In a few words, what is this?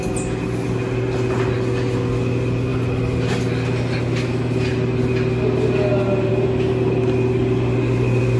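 machine hum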